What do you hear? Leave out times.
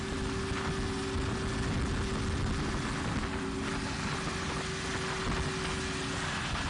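Concrete pump machinery running loudly and steadily while concrete is pumped through the delivery hose: a continuous mechanical drone with a constant hum.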